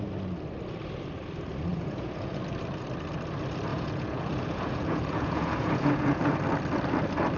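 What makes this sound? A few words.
model aircraft engine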